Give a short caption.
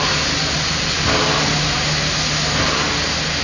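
Stationary R class steam locomotive venting steam.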